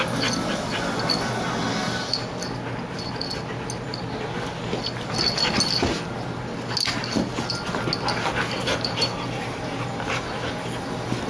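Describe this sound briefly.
A border collie and a Siberian husky puppy play-wrestling: the dogs' breathy vocal sounds mixed with scuffling, and irregular sharp clicks and short loud peaks throughout.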